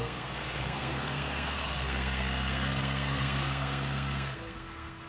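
Forklift engine running as the truck drives off, getting louder from about half a second in and dropping back near the end.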